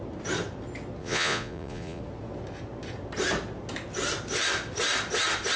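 Keyless chuck of a Ryobi ONE+ cordless drill twisted by hand, opening to take a drill bit: short rasping ratchet strokes, a few spaced ones and then a quick run of about three a second near the end. The motor is not running.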